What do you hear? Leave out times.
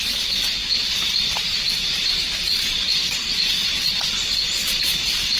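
An insect chirping in a steady, evenly pulsing high trill. Over it come faint scattered ticks and scrapes of a knife blade scraping soil off the base of freshly picked Amanita mushrooms.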